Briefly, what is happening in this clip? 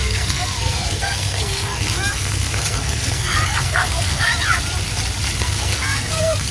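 Ground-level fountain jets of a splash pad spraying and splashing steadily onto wet paving. Many children's voices call and shout over the water throughout.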